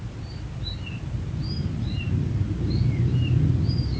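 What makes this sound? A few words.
bird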